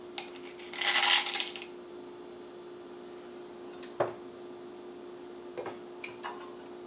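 Plastic measuring spoon scooping sugar from a ceramic sugar bowl and tipping it into a glass measuring jug: a short scraping rustle about a second in, then a few light clinks of the spoon against the dishes, over a steady faint hum.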